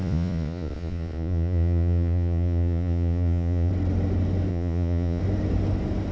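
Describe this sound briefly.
Car engine and road noise heard from inside a moving car: a steady low engine hum whose pitch steps a few times.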